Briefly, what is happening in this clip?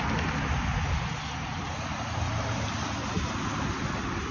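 Wind rushing over the microphone of a camera on a moving bicycle, with road traffic passing alongside.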